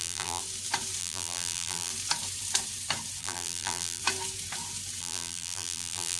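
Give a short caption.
Sliced onions sizzling in oil in a frying pan, with a steady hiss, while a wooden spatula stirs them, scraping and tapping against the pan in many short clicks.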